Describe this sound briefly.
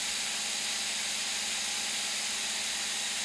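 Steady whir of a 3D printer's print-head cooling fans running, an even hiss with a constant hum under it.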